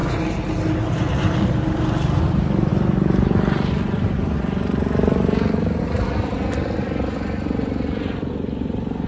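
Aircraft flying low overhead: a loud, steady engine drone with slowly shifting pitch bands, its higher part fading about eight seconds in.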